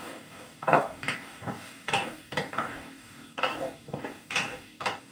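Wooden spatula scraping and tossing tomato chunks and scrambled egg in a nonstick wok, short strokes at an uneven pace of about two or three a second over a faint sizzle of the frying food.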